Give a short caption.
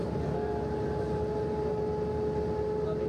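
Interior of a 1994 Mercedes O405N city bus with an OM447h diesel engine and ZF 5HP-500 automatic gearbox, running at a steady speed. There is a loud, even rumble of engine and road noise, with a steady high whine held at one pitch.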